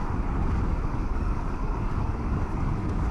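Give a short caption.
Steady rush of wind and road noise from a Vespa scooter riding along at speed.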